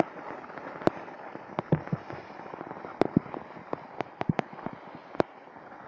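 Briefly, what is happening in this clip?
Skis sliding over packed snow: a steady scraping hiss broken by many sharp, irregular clicks and cracks.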